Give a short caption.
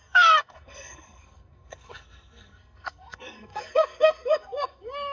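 Onlookers' voices: a wavering whoop.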